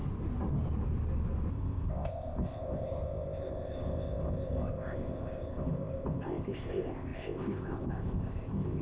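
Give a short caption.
Running noise inside a Badner Bahn (Wiener Lokalbahnen) light-rail car under way: a steady low rumble of wheels on track.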